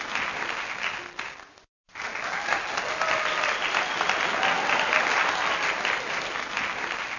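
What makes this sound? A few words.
applause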